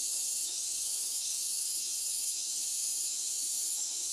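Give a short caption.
High-pitched insect chorus outdoors.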